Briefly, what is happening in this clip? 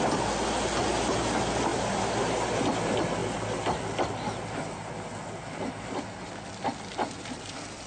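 Severn Lamb custom tram running on its track: a steady rumble of wheels on rail that fades as the tram moves away.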